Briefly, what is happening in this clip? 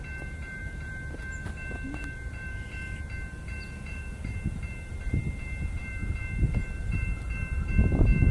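Level crossing warning bells ringing steadily as three high tones.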